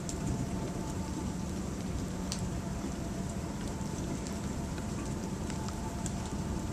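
Steady rain falling, with occasional sharp ticks of drops striking a hard surface, over a faint steady hum.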